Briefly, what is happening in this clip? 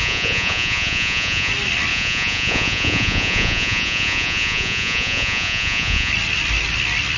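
Raze freehub on a Thrill Vanquish Elite rear wheel freewheeling on a stand: its pawls click so fast that the ratcheting merges into a steady buzz.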